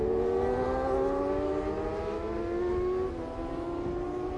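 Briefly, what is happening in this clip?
Several 600cc supersport racing motorcycles accelerating hard, each engine rising in pitch through gear after gear, the rising sweeps of different bikes overlapping.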